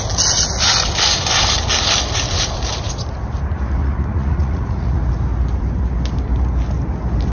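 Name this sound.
footsteps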